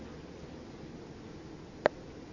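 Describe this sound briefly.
Honey bees buzzing steadily in a low hum from a cluster on a branch.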